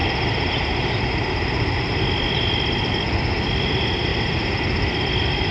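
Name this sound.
insects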